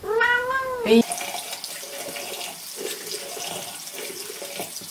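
A cat meows once, a single call rising and then falling in pitch. Then, after a sudden change about a second in, a bathroom sink faucet runs steadily in a thin stream.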